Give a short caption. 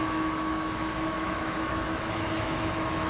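Boeing 777's twin jet engines at takeoff thrust during the takeoff roll: a loud, steady roar with a low hum and a higher whine held steady through it.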